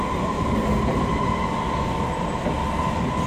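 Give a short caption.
SMRT C151 metro train running at speed, heard from inside the car: a continuous rumble of wheels on rail under a steady high whine.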